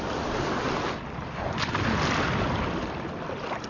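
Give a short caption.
Sea waves washing in, with wind on the microphone.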